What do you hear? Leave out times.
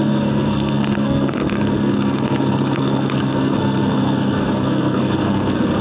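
Motorcycle engine running steadily at cruising speed.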